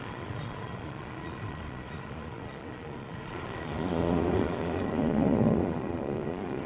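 Thunder rumbling over a steady low background rumble, with a louder roll swelling up about three and a half seconds in and dying back a couple of seconds later.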